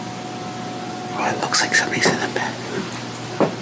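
A person whispering briefly about halfway through, in otherwise near silence, followed by a soft click near the end.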